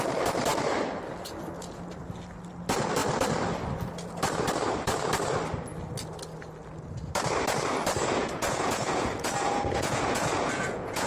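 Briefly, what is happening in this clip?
Semi-automatic pistol fired in rapid strings of shots at a USPSA stage.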